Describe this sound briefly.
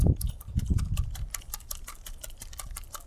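Fishing reel cranked fast on a lure retrieve.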